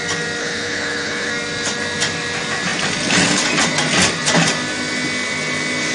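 EMEL industrial sewing machine running as fabric is stitched, a steady motor hum with a few short knocks of fabric handling in the middle and near the end.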